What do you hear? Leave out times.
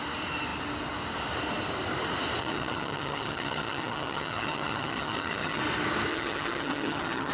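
Amtrak Auto Train passing at speed.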